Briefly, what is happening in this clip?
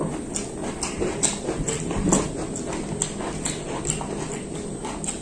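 Close-up eating sounds of chewing and mouth smacks while rice and chicken curry are eaten by hand, with fingers working the rice on ceramic plates.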